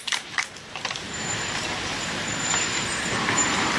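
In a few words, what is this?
road traffic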